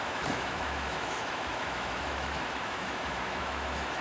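Semi-truck car hauler's diesel engine idling, with a low hum that swells and fades about once a second, and a single sharp clack about half a second in.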